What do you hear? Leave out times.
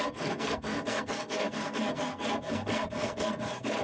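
Brass-backed hand backsaw cutting a kerf into a wooden rail, in steady back-and-forth rasping strokes.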